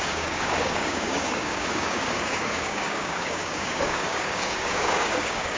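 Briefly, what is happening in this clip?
Stream water rushing steadily out of a pair of culvert tunnels under a road, fed by a dam's reservoir: a constant, even rush with no pauses.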